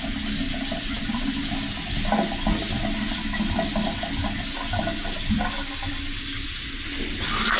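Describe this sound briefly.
Bathtub faucet running into the tub.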